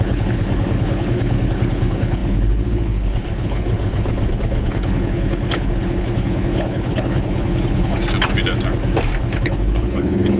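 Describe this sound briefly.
Engine of a Goggomobil, a small air-cooled two-stroke twin, running steadily as heard from inside the car. It keeps running unbroken while the car rolls slowly up to the fuel pumps and stands there.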